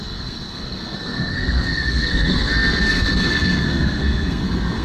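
A vehicle's low rumble, growing louder about one and a half seconds in, with two steady high whining tones over it.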